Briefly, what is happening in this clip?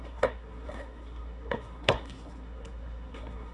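Handling sounds of a smartphone in its plastic protective film being turned over by hand above its cardboard box: a few sharp taps and clicks.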